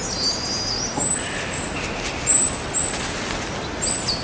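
Birds singing in a meadow soundscape: high whistled notes and short chirps, repeated over a soft steady outdoor hiss.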